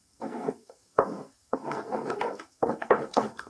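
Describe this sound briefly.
Wooden spoon stirring a wet flour batter in a wooden dough trough.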